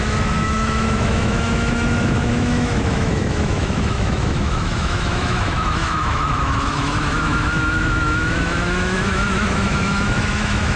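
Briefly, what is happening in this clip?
Rotax Junior Max kart's 125 cc single-cylinder two-stroke engine running flat out on a lap.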